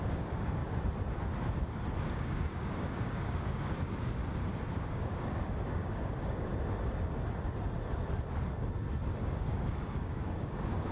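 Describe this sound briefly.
Steady low rumble of a moving vehicle: road and engine noise while driving.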